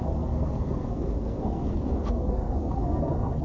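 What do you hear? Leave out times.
Stream water flowing over a rocky bed, heard from underwater: a steady low rumble and gurgle with little above the low range.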